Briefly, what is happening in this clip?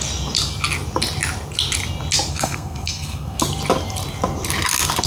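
Irregular sharp crunches and clicks close to the microphone: candy-coated chocolate sunflower seeds being chewed.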